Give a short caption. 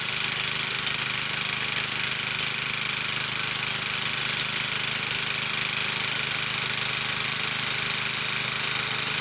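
Small engine of an old garden tiller, retrofitted to run on propane, running steadily under load as it tills soil.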